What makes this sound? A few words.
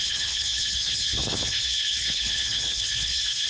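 insects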